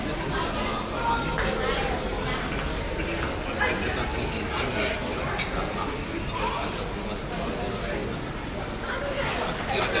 Berlin, Kotti, Bodegga di Gelato - Bodegga di Gelato, 15.07.07, 21:30
Eisdiele, Abend, ruhiger Winkel an einem unruhigen Ort
ice cream parlour, quiet corner at an unquiet place